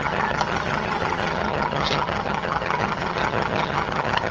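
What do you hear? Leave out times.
John Deere farm tractor engine running with a rapid, even firing beat.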